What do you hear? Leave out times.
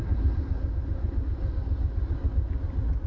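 Stopped Amtrak California Zephyr train idling: a steady low rumble with a faint hum.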